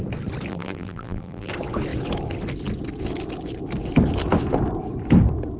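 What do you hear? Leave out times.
Fish being reeled in and netted beside a plastic sit-on-top kayak: water splashing and gear and landing net knocking against the hull.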